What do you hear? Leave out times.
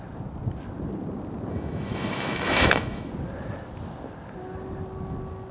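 A golf bunker shot.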